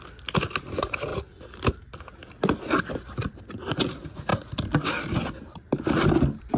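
Cardboard shipping case being opened by hand: a run of short scrapes, taps and rustles as the flaps are pulled apart and folded back, with louder rustling bursts about five and six and a half seconds in.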